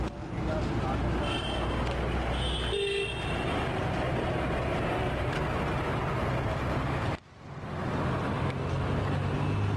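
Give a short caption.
Road traffic noise with several short car horn toots over a steady low rumble, with voices in the background; the sound breaks off abruptly a few times.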